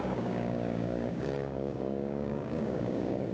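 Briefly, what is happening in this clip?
Several racing ATV quads' engines revving together as they pass, the pitch rising and falling as riders accelerate and back off.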